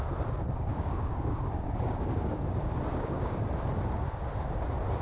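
Steady, loud wind rumble on the microphone mixed with the road noise of a car driving.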